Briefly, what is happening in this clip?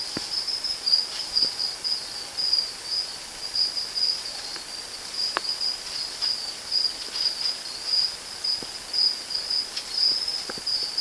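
Cricket chirping: a steady, high-pitched, pulsing trill with no breaks, and a few brief clicks and scrapes over it.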